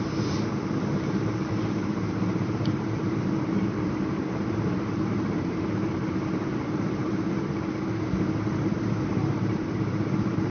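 Steady low machine hum with several held tones, unchanging throughout.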